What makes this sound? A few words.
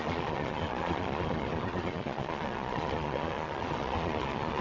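passenger train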